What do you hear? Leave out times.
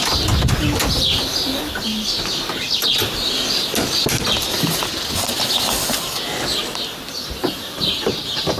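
Small birds chirping, many short high chirps in quick succession. Scattered clicks and knocks come through it.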